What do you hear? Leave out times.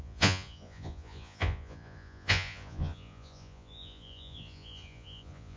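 Plastic retaining clips of a Citroën C4 Cactus front door trim panel snapping home as the panel is pressed onto the door.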